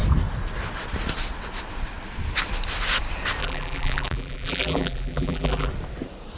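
Wind rumbling on a handheld camera's microphone, with scattered handling knocks and one sharper knock about halfway through, as the camera is held out and lowered toward the water.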